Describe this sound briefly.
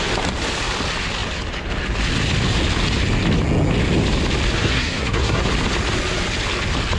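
Wind rushing over the microphone with a heavy, steady low rumble from riding a Trek Farley 7 fat-tyre mountain bike over rough, wet trail.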